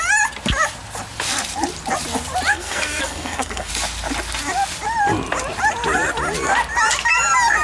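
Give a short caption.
Two-and-a-half-week-old Rottweiler puppies whimpering and squeaking in short, high, wavering cries.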